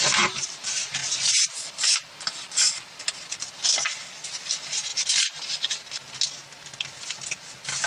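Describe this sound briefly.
A square sheet of origami paper being folded and creased by hand: irregular rustling and crinkling of the paper, with many short, sharp crackles.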